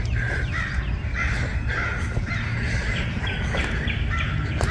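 Crows cawing over and over, a string of short calls about two to three a second, fairly faint.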